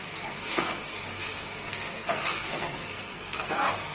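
Metal spatula stirring vegetable fried rice in a kadhai over a steady faint sizzle. It scrapes against the pan three times, the loudest about halfway through.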